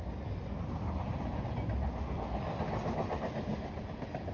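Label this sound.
freight train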